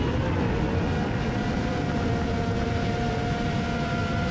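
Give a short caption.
FPV quadcopter's brushless motors and propellers whining, the pitch rising and falling with throttle.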